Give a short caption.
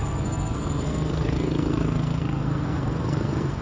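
Road traffic passing on a city street: cars and motorbikes going by one after another, their engine notes swelling and fading over a steady low rumble.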